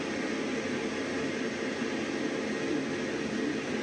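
A 3D printer running mid-print, giving off a steady, even whirr.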